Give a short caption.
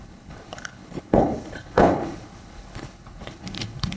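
Thick caramel walnut nougat being worked into a pastry-lined tart tin.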